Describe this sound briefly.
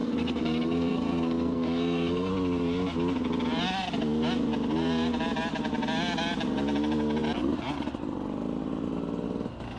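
Dirt bike engine heard close up from the rider's own bike, revving up and falling off again and again as the throttle is worked along a trail, with three short let-offs.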